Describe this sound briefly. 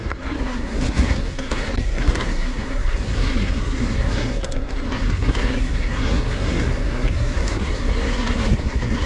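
NS Bikes Synonym mountain bike descending fast on rocky singletrack: tyres rumbling over dirt and rock, with frequent knocks and rattles from the bike and wind buffeting the camera microphone.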